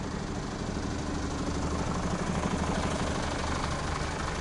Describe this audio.
Light traffic recorded by TASCAM DR-100 at the corner of a small square, edited in Sound Forge and Adobe Audition
City, field, Street